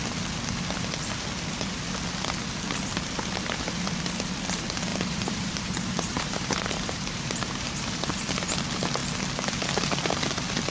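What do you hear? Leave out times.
Steady rainfall: an even hiss of rain with many scattered, sharp drop ticks.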